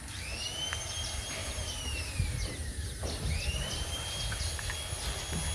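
Puppy whining: two long, high-pitched whines, each rising and then slowly falling, while it play-fights with an older dog. A steady low rumble lies underneath.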